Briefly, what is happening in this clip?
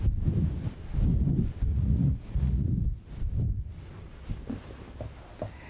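A soft cloth towel rubbed back and forth right against the microphone, wiping the excess off a hand.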